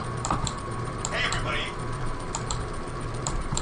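A few scattered, faint clicks of computer keyboard keys being tapped, over a faint steady electrical hum.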